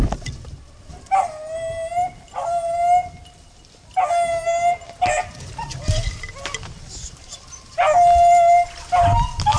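Beagles baying while running a rabbit's track: about five long, drawn-out howls in a row, the last one higher-pitched. A low rumbling noise comes near the start and again near the end.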